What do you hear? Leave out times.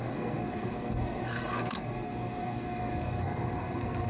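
Spinning reel being cranked as a channel catfish is reeled in, with a steady hum and a few sharp clicks.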